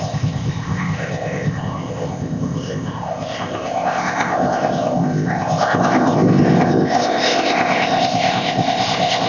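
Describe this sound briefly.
Alco-built Indian Railways WDM-3 series diesel locomotive engine running under load with a fast, even throb.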